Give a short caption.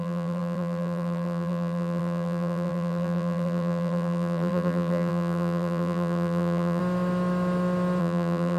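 Oliver 299-D 24-inch planer running with a steady machine hum from its 5-horsepower direct-drive motor and four-knife cutterhead.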